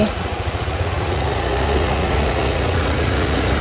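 Vehicle engine running steadily beneath the camera while riding along a road, with a steady low hum and rushing wind on the microphone.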